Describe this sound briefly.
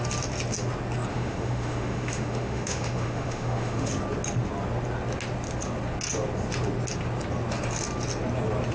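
Poker chips clicking as players handle and riffle them at the table: irregular sharp clicks.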